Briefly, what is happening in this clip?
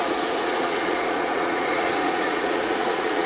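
Steam vent (fumarole) in a geyser basin hissing steadily, a loud, unbroken rush of escaping steam.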